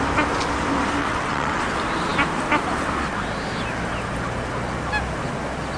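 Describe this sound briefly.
Waterbirds calling on a lake.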